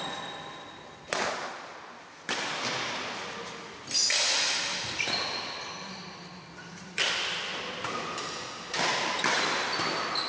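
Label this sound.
badminton racket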